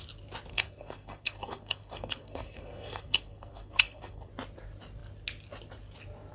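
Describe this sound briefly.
Close-up chewing of mutton biryani and chicken: wet mouth smacks and crunches, an irregular run of sharp clicks.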